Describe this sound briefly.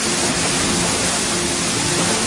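Water cascading off a wooden mill waterwheel and splashing below, a steady rushing splash.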